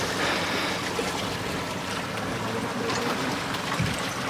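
A 150 hp outboard motor running in gear, with water washing along the hull and wind on the microphone; a brief low thump about three and a half seconds in.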